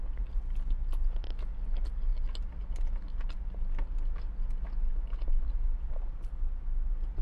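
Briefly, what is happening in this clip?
Close-miked eating of grilled chicken and broccoli Alfredo: chewing with many scattered wet smacks and clicks of the mouth.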